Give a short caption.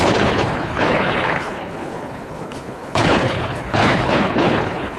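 Aerial fireworks shells bursting in a steady barrage.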